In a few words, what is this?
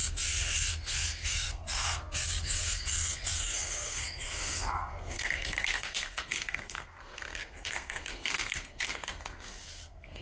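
spray paint can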